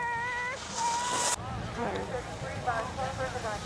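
Spectators shouting and cheering on a ski racer with long, high-pitched yells, then several voices overlapping. A burst of hiss cuts off suddenly about one and a half seconds in.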